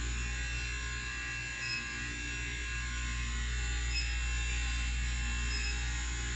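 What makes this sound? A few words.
hum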